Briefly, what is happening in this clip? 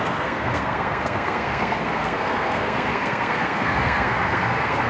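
Steady road traffic noise: a constant wash of passing cars and tyres with no single vehicle standing out.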